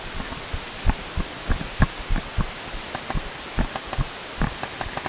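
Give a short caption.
Paintball markers firing: scattered single pops and thumps.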